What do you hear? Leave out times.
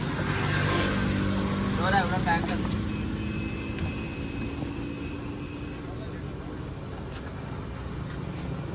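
Busy street ambience: vehicle engines run steadily under background voices.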